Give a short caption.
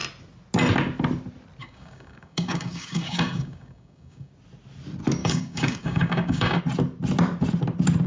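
Chrome parts of an Oras single-lever bathroom tap clinking and scraping against each other and the tap body as the handle parts are fitted over the cartridge spindle.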